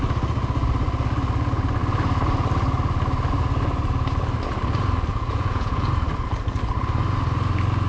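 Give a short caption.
Small-displacement motorcycle engine running steadily under way, heard from the rider's position, with a few faint ticks over it.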